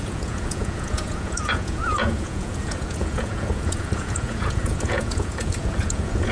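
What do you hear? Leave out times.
Light, scattered clicks and knocks of a wire fish-grilling basket being handled and closed around a marinated bonito on a wooden board.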